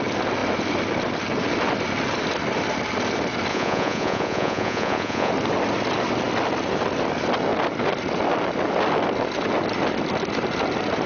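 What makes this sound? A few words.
vehicle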